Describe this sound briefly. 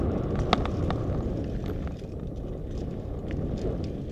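Mountain bike riding fast down a stony dirt trail, heard from a camera mounted on the bike or rider: a continuous rumble and rattle of tyres and frame over the ground.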